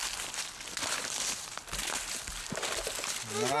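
Footsteps rustling and crunching through dry fallen leaves, with a few sharp light clicks and knocks among them.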